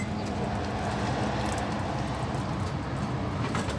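Steady low rumble of idling truck engines, with a few faint clicks near the end.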